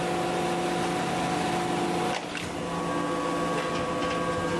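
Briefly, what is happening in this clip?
Factory-floor noise in a stainless steel sink press shop: steady machinery hum with scattered metallic knocks and clanks.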